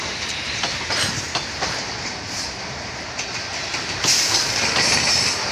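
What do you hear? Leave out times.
Passenger express train running through a station at speed: wheels clicking over rail joints as it approaches.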